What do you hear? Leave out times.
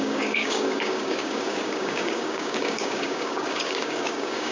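Close-up eating sounds from a person eating by hand: scattered soft wet smacks, squishes and small clicks from chewing and from fingers working food on a plate, over a low steady hiss.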